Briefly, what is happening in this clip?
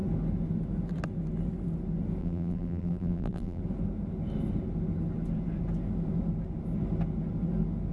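Boeing 737-900ER's CFM56-7B turbofan engines at low power while the airliner taxis, heard inside the cabin as a steady drone with a low hum and a few faint ticks.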